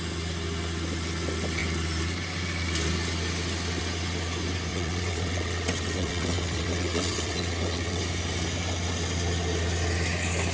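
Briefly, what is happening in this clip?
Heavy diesel engine of earth-moving machinery running steadily: a deep, even drone, with a few faint clicks now and then.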